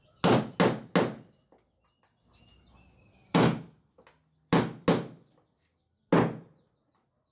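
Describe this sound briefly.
Hammer driving nails into wooden planks.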